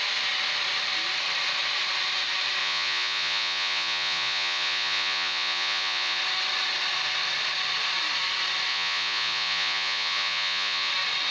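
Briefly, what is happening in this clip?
Homemade CNC router milling a wooden board: the 775 DC spindle motor runs steadily while its bit cuts a groove into the wood, giving a continuous high-pitched cutting noise.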